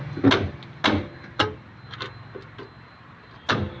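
Sharp metallic taps on a flat screwdriver wedged against the auto-adjuster spring of a Hyundai Santro rear drum brake shoe, knocking the spring loose: four taps about half a second apart, a few faint clicks, then one more tap near the end.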